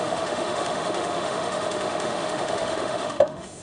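Bernina sewing machine running steadily, sewing a straight stitch along a fabric edge, then stopping with a click about three and a half seconds in.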